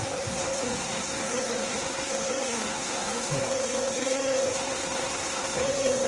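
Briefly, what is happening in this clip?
Steady high whine of a blower motor over rushing air, like a vacuum or air-moving machine, running without a break at an even level.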